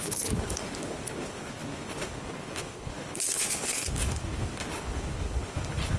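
Dry llama dung pellets crunching and crumbling between fingers: faint crackles near the start, then a louder brief crackle about three seconds in.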